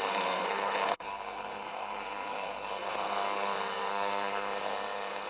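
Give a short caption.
Golon AM radio scanning the medium-wave band, giving a steady electrical buzz with many overtones instead of a station's programme.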